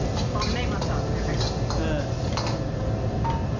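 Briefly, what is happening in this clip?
Busy wok station: a steady loud rushing noise under repeated sharp clinks and scrapes of metal utensils against pans, a few of them ringing briefly.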